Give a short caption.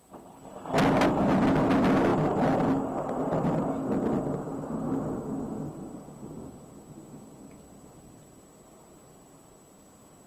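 Thunder from nearby lightning strikes.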